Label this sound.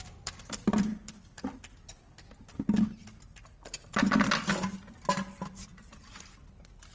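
plastic bucket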